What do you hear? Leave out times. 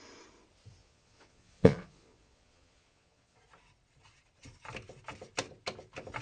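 Cotton swab rubbing and scrubbing around the plastic gears and mechanism of an opened Pioneer CLD-2950 LaserDisc player: short bursts of scratchy rubbing and small clicks.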